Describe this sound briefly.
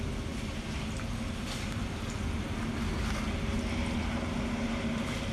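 A motor running steadily.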